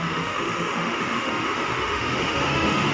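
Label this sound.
bus engine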